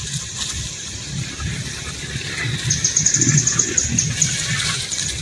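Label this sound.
wildlife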